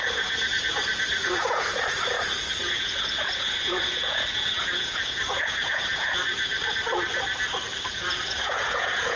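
Frogs croaking in short, irregular calls, over a steady high-pitched drone.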